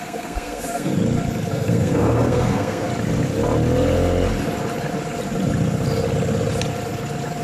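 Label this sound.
engine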